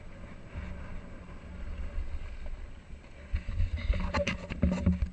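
Skis sliding and scraping over packed snow, with wind rumbling on the camera microphone. In the second half, a run of sharp clicks and knocks as the skier slows among other skiers.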